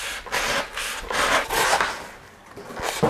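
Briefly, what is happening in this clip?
Cured expanding foam being torn and cut away from a styrofoam panel: a run of crunching, rasping scrapes.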